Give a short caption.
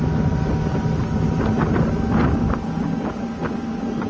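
Motorboat engine running steadily under way, with wind buffeting the microphone and water splashing against the hull.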